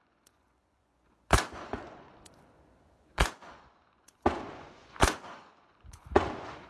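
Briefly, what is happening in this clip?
Handgun shots.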